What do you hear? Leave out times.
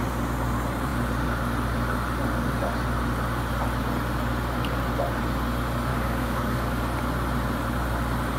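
Steady low hum with a soft even hiss: room tone from running equipment.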